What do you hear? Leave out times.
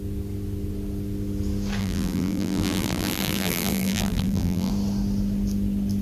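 Steady low electrical hum of room tone.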